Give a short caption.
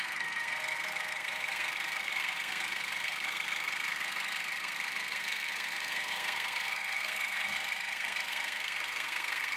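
Diesel engine of a GAZ Gazelle Next light truck idling steadily.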